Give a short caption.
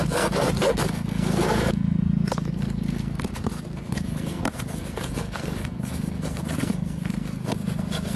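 Hands unpacking a cardboard box: newspaper packing crumpling and rustling, with cardboard flaps and a foam sheet handled, giving many sharp clicks and taps and a few longer rustling spells.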